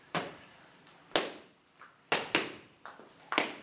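Boxing gloves smacking against focus mitts in pad work: a series of sharp, irregularly spaced slaps, the loudest about one and a half seconds in.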